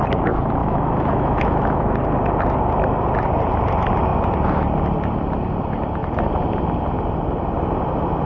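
Steady low rumble of wind and tyre noise from a vehicle moving along a rain-soaked highway, with scattered sharp ticks in the first half.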